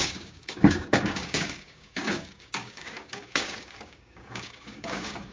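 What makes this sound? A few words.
tools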